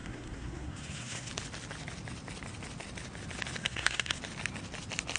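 A plastic spice packet of dry mango powder crinkling as it is squeezed and shaken over mashed potato. A run of quick crackles starts about half a second in and is loudest past the middle.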